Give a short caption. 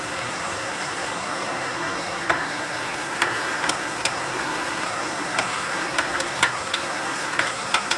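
Engine of a 22W cable-tool drill rig running steadily at idle.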